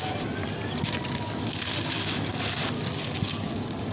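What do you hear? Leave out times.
Clumps of dry, gritty brown dirt crushed and crumbled by hand, with a continuous irregular crunching and crackling as the grains break apart and trickle down.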